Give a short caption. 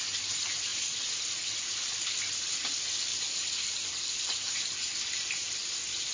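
Tilapia frying in oil in a flat pan: a steady sizzle with scattered small pops.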